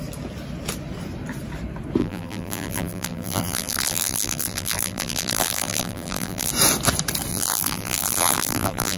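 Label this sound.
card pack wrapper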